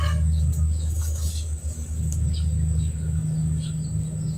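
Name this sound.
rooster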